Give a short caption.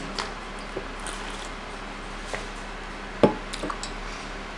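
Soft eating and handling noises over quiet room tone with a low electrical hum.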